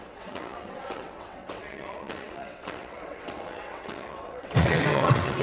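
Hall ambience in a large debating chamber: low indistinct chatter with scattered knocks and thuds. Near the end, a louder stretch of voices cuts in suddenly.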